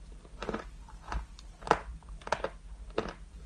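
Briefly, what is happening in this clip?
Biting into and chewing a stick of chalk.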